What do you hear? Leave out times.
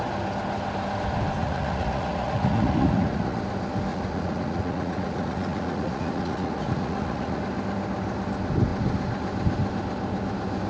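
Diesel engine of a truck-mounted crane idling steadily.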